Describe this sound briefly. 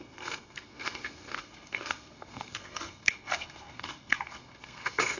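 Close-miked mouth sounds of a person eating pork curry and rice by hand: chewing and lip smacking in many short clicks.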